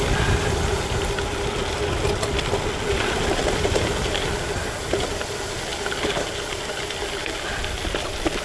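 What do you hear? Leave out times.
Wind buffeting an action camera's microphone while riding a bicycle, with rumble from the bike.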